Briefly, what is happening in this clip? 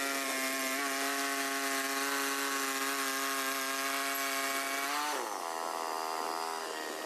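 Woodland Mills HM130MAX portable band sawmill cutting through a log: the gas engine runs steadily under load with the hiss of the blade in the wood.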